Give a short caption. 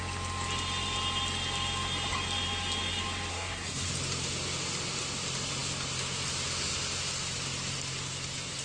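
Heavy rain pouring onto a flooded street.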